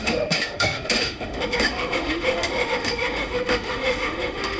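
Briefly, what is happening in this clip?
Wire whisk stirring and scraping around a metal saucepan, whisking broth into a flour-and-oil roux for enchilada sauce. Steady scratchy scraping.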